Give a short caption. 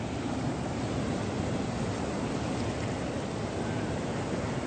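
Sea surf breaking and washing over shoreline rocks: a steady rushing noise, with most of its weight in the low end.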